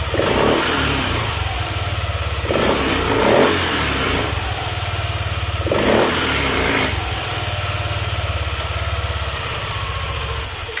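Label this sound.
scooter engine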